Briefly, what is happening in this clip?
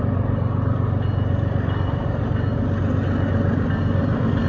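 Diesel locomotive of a CSX freight train approaching, its engine's low, steady drone growing louder.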